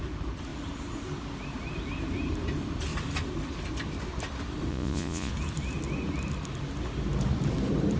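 Wood fire in a tin-can hobo stove crackling, with sharp pops from about three seconds in, over a low steady rumble. A bird repeats a short phrase of four or five quick chirps every few seconds.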